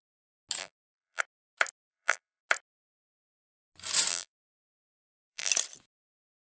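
Six short sharp clicks about half a second apart, then two longer clattering bursts: hard plastic toy pieces knocked and set down on a wooden cutting board.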